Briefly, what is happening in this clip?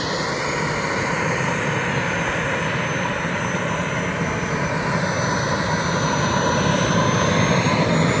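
Model jet turbine engine (JetsMunt M70XBL in an HSDJETS L-39 RC jet) running on the ground: a loud, steady rush with a high whine that slowly rises and falls in pitch.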